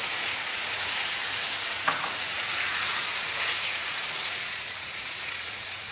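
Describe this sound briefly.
Wet chilli-garlic chutney paste sizzling in smoking-hot mustard oil with cumin seeds, stirred with a silicone spatula.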